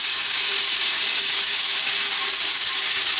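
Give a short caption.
Handheld plasma cutter cutting through the steel wall of an air compressor tank.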